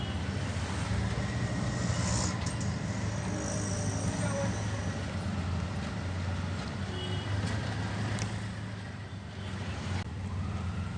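Auto-rickshaw engine running steadily while driving, a low drone with road and traffic noise around it.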